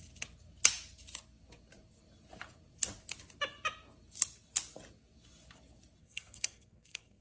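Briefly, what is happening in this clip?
Fresh green beans being snapped by hand.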